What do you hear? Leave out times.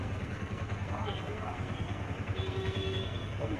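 Street traffic: vehicle engines running steadily, with indistinct voices of people close by.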